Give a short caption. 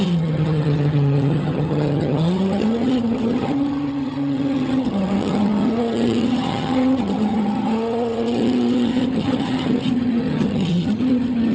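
Citroën C2 Max rally car's four-cylinder engine at full effort through the gears, heard from inside the cabin. The revs fall away as it slows for corners and climb again.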